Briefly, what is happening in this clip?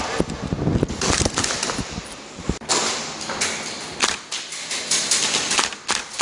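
Airsoft gunfire: a string of sharp single shots at irregular intervals.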